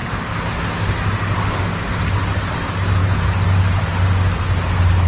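A low, steady motor hum that grows louder through the second half, over a constant hiss.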